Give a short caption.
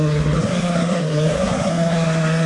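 Loud buzz of a 4S mini FPV racing quadcopter's brushless motors and propellers, recorded from the onboard camera. Several pitches rise and fall together as throttle changes during the flight, over a rush of prop wash and air.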